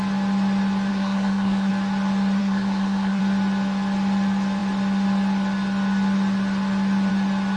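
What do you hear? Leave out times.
A steady low hum from a small aircraft in flight.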